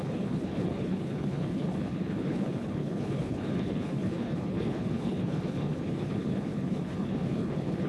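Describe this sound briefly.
Steady in-flight cabin noise of an Embraer ERJ-170 airliner heard from a rear seat: the low rumble of its GE CF34 turbofans and the airflow over the fuselage, with a faint steady whine above it.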